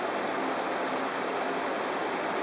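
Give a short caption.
Low steady hiss of room tone and recording noise.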